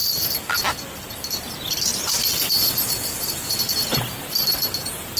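Insects chirping in high-pitched spells that come and go, with a few brief falling chirps.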